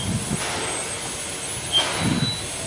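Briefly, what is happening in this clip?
Small steam railmotor hissing steam.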